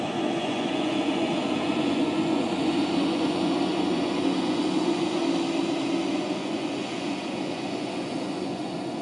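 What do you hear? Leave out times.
Semi tractor-trailer's diesel engine running steadily as the truck drives across a dirt lot, heard from a distance, growing a little quieter as it moves away.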